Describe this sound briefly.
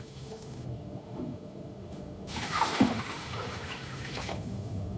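Water running into a stainless steel pot of beef bones in two pours.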